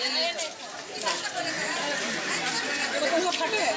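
Background chatter: several people talking at once at a moderate distance, with no other distinct sound.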